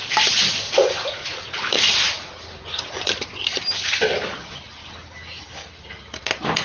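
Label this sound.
pruning shears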